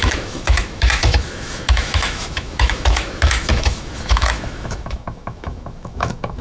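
Wooden mallet striking a bench chisel to chop a mortise into a timber post: a quick, irregular run of sharp knocks, each with a dull thud, for about five seconds, then lighter, sparser taps.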